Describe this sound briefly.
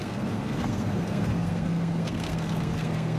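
Supercar engine running while driving, heard from inside the cabin over a steady hiss of road noise.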